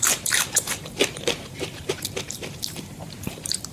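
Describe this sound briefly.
Close-miked chewing and crunching of crispy KFC fried chicken and French fries, played back at double speed: a quick, dense run of crisp crackles and clicks.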